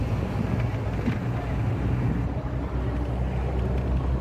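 Steady low rumble of a moving bus, its engine and road noise heard from inside the passenger cabin.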